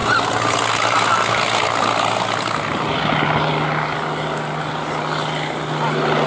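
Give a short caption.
Polikarpov Po-2 biplane's five-cylinder radial engine and propeller droning as it passes low overhead and flies away; the engine note shifts in pitch several times.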